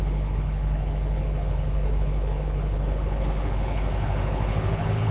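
A boat's engines running under way, heard from inside the wheelhouse as a steady low drone with the rush of water along the hull; the engine note strengthens near the end as the boat picks up speed.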